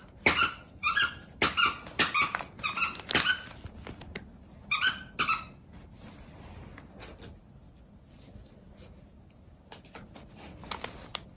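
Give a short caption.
Shiny wrapping paper on a gift crinkling in many short, irregular bursts as a kitten paws and noses at it.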